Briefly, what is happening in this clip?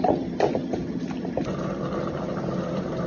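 A hot pot of vegetables and beef simmering while being stirred.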